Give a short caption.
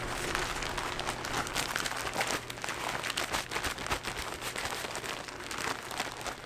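Plastic bag holding chicken tenders and dry breading being shaken to coat them: a continuous rustle of the bag with many fine clicks.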